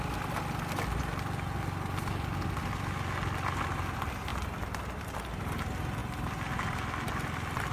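Motor scooter ridden along a gravel-strewn runway: a steady low rumble of engine and wind on the microphone, with a faint steady whine and scattered small crackles of grit.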